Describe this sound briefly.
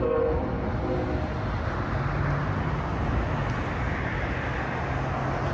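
Chevrolet Silverado pickup moving slowly to park: a steady run of engine and road noise with wind on the microphone, and a few low thumps late on.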